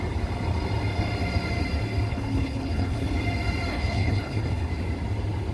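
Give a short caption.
High-speed electric passenger train passing close by at speed: a steady heavy rumble of wheels on rail with several thin high whining tones over it.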